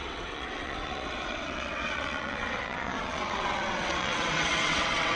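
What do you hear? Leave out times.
CARF Rookie radio-controlled model jet's turbine running in flight as the jet passes.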